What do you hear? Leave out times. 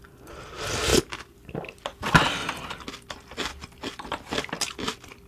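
Close-miked eating of a clam and seafood hot pot with kalguksu noodles: wet chewing and crackling, with wooden utensils clicking and knocking in the foil pan and bowl.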